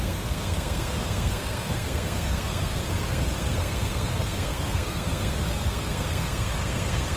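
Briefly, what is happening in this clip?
Pink noise played through a single mono loudspeaker and picked up by a microphone moved about the room: a steady, even hiss.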